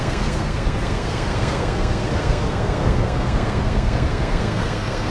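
Wind rumbling on the microphone over a steady wash of water and boat noise on the river.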